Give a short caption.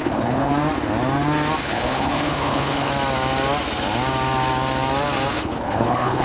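Homemade circular saw ripping a rain tree plank.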